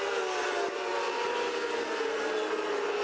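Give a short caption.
A field of mini sprint cars racing on a dirt oval.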